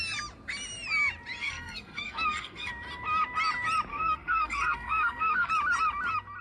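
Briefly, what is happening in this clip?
A flock of gulls calling over water.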